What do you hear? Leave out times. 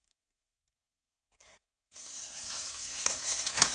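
Rustling and scraping handling noise from a handheld camera being moved about, with a few sharp knocks. It comes in several bursts that cut off abruptly into dead silence.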